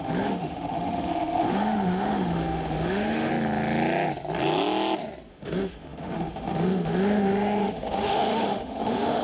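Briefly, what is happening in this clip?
Formula Offroad buggy's engine revving hard over and over, the pitch swinging up and down as the throttle is worked, with a few brief drops in the sound.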